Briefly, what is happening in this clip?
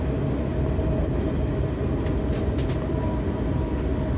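Interior running noise of a Class 450 Desiro electric multiple unit: a steady rumble of wheels on rail with scattered clicks, and a faint whine that slowly falls in pitch as the train slows for a station stop.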